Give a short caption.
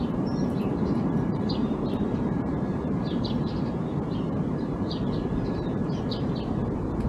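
Small songbirds chirping: many short, high chirps scattered throughout, over a steady low background rumble.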